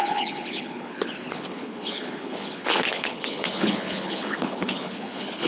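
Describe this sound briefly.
Handling noise: scattered clicks, knocks and rustling.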